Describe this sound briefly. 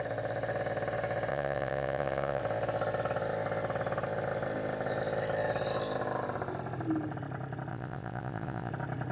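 MBK Booster scooter's tuned 70cc two-stroke Minarelli engine running with the rear wheel spinning free on a stand. It settles from a falling rev into a steady high-revving run.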